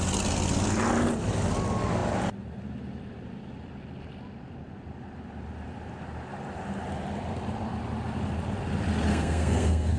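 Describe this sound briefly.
Racing pickup trucks' engines running at speed around a short oval track, swelling and fading as the trucks pass.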